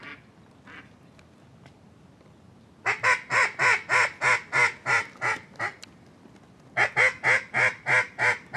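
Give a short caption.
Mallard quacking.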